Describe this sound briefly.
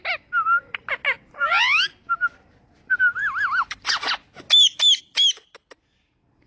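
Male Indian ringneck parakeet calling: a rapid string of short rising whistles and chirps.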